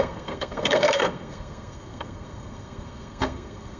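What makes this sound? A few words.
trim panel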